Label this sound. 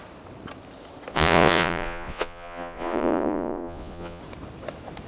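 shotgun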